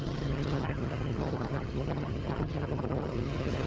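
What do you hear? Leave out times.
Heavy wind buffeting the microphone over the wash of breaking surf.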